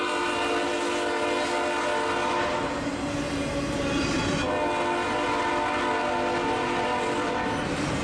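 Double-stack intermodal freight cars rolling and clattering past a crossing, while a locomotive's multi-chime air horn sounds two long blasts, the second starting about four and a half seconds in.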